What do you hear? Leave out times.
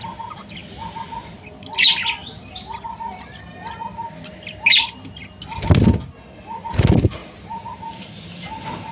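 Budgerigars chirping and warbling in a breeding cage.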